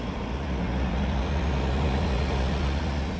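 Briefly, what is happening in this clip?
Straight-piped Caterpillar 3406 diesel heard from inside the truck's cab, running under load with a high turbo whistle that rises and dips with it. The engine note breaks off several times as gears are changed on the 13-speed manual.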